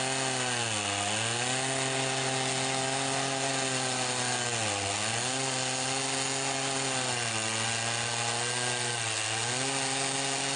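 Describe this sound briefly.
Stihl chainsaw on a Logosol chainsaw mill running at full throttle, ripping lengthwise through a maple log.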